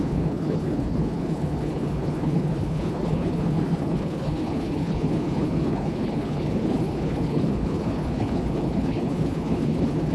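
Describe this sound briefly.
Rail-mounted carpet-washing machine running, its motor and scrubbing brushes giving a steady mechanical drone as it works over a soapy rug.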